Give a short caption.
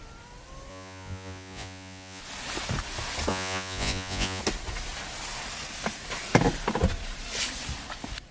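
Seats being moved and adjusted inside a Kia Niro Hybrid's cabin: a run of whirring and rustling full of clicks.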